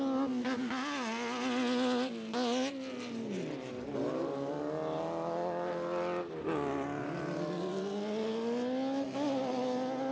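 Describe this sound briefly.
Off-road race buggy engines running hard through a dirt short course, their pitch repeatedly climbing under throttle and dropping off on shifts and lifts as the buggies race past.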